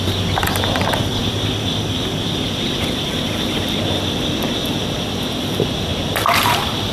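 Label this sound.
insects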